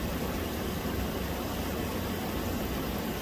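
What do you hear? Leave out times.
Stream water rushing and splashing over rocks in small rapids: a steady rush with an uneven low rumble underneath.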